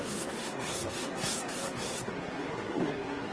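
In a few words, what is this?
paint brush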